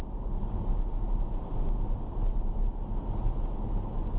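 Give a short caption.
Car driving at steady speed, heard from inside the cabin: an even, low rumble of road and engine noise.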